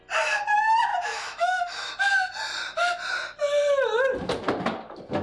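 A high-pitched voice crying out in short bursts that bend up and down in pitch, turning into a harsh rasping burst about four seconds in that cuts off suddenly just before the end.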